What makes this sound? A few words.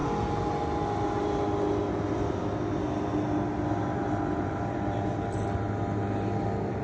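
motorboat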